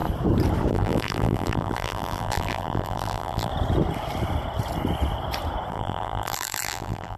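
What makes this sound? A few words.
shotgun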